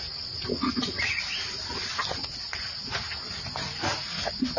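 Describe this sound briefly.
Asian elephant feeding at close range, with scattered sharp crunches and snaps as it eats sweet potatoes and tears at greenery, over a steady high drone of insects.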